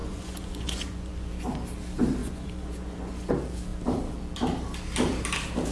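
Small handling sounds of gluing metal bottle caps: a plastic glue bottle squeezed and set aside, and crown caps tapped and pressed together on a table, a series of short soft knocks and rustles with one sharp click about three and a half seconds in, over a low steady hum.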